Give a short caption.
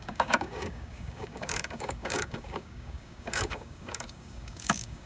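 Irregular metallic clicks and clinks of a wrench and a socket ratchet on an extension working the 10 mm fasteners of a car's engine-bay fuse box.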